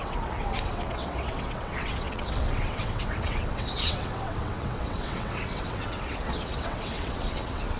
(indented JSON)
{
  "title": "Poznan, Piatkowo distrtict, Chrobrego housing estate - a tree possessed by birds",
  "date": "2012-09-21 12:43:00",
  "description": "quite surprised to hear such variety of bird chirps in the middle of the city around cars, apartment buildings and ambulance alarms",
  "latitude": "52.45",
  "longitude": "16.92",
  "altitude": "93",
  "timezone": "Europe/Warsaw"
}